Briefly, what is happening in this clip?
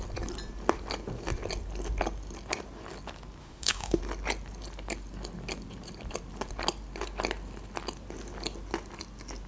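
Close-miked chewing of a large nori-wrapped sushi roll with the mouth closed.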